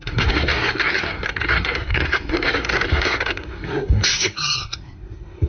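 Plastic treat bag crinkling loudly as it is handled, for about three and a half seconds, then a few short high-pitched squeaky calls.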